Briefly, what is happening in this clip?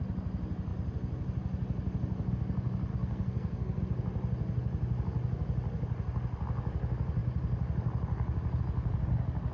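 Bell 205A-1 helicopter in flight, its two-bladed main rotor beating in a rapid steady rhythm over the hum of its Lycoming T53 turbine.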